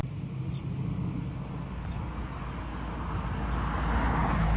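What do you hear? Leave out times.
Firefighting aircraft flying overhead.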